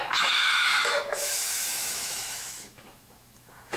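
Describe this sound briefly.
A woman's forceful breath out after a shot of soju.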